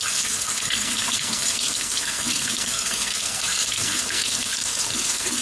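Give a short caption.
Kitchen tap running into a sink.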